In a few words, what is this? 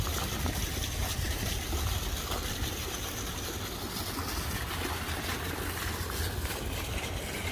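fountain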